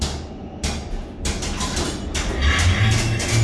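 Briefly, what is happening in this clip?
Elevator car.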